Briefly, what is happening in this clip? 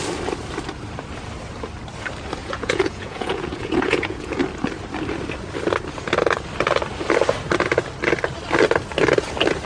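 Goats nibbling and licking at another goat's horns right at the microphone.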